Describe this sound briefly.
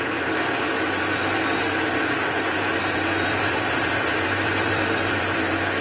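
Milling machine spindle running as an indexable cutter mills a brass hammer head.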